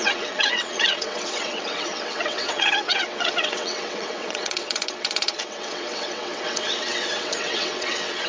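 Metal chain being handled and fitted to a wooden parrot stand, with a quick run of rattling clicks about four to five seconds in and short high squeaks scattered throughout.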